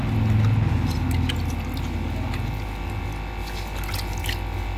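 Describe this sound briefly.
Beef trotters being rubbed and turned by hand in a pot of water: splashing, sloshing and dripping in scattered small splashes. A steady hum runs underneath.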